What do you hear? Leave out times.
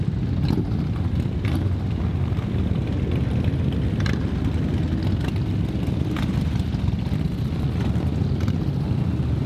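A procession of motorcycles, cruisers and sport bikes, riding past one after another with a steady low engine rumble.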